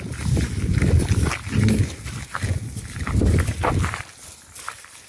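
Nguni cattle close by making soft, low-pitched lowing sounds a few times.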